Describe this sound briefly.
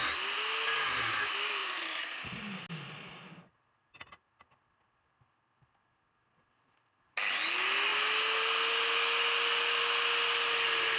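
Angle grinder with a thin cutoff disc cutting steel square tubing: its whine dips in pitch again and again as the disc bites into the steel.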